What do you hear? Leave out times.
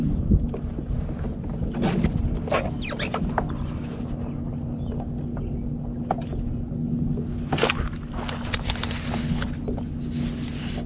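Water lapping against the plastic hull of a Hobie Outback pedal kayak, with scattered small knocks and clicks, over a steady low hum.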